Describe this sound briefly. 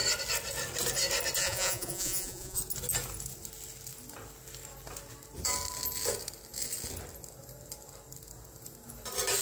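Butter-spread sandwich sizzling in a non-stick frying pan as a plastic spatula presses it down.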